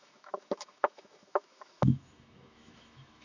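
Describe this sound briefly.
Wooden rolling pin rolling out dough on a plastic board.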